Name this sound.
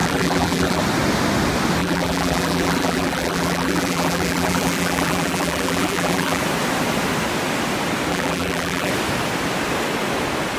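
ocean waves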